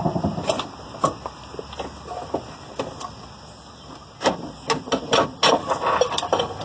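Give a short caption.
Irregular clicks, knocks and clatter of hand work with tools and parts.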